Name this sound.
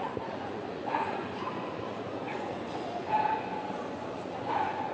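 dog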